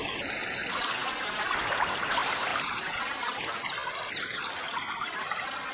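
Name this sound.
river water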